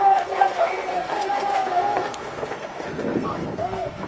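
Harness-racing trotters and their sulkies passing close on a dirt track, with hoofbeats and wheels on the dirt coming through in a quick patter over the second half. For the first two seconds or so a voice shouts over them in long, drawn-out calls.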